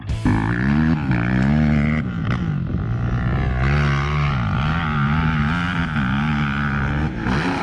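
Yamaha YFZ450 quad's single-cylinder four-stroke engine revving hard through the gears, its pitch climbing and falling with each shift, then held at high revs for about three seconds on the run-up to a big dirt jump before easing off near the end.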